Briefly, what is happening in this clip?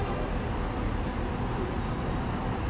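Street traffic noise with a large touring coach's engine running as it drives past close by, a steady low rumble.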